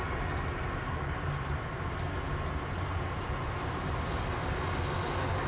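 Steady outdoor background noise: a low rumble under a hiss, with no clear single event.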